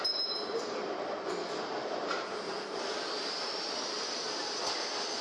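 MJ-4003 clear margin saw machine running, its 5.5 kW spindle motor and saw blade giving a loud steady mechanical noise with a high whine that rises slightly about halfway through. A few sharp clicks come as the adjusting handle is worked.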